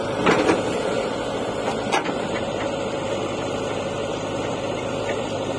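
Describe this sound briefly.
JCB 3DX backhoe loader's diesel engine running steadily with a constant whine as the backhoe arm digs, broken by a few short knocks.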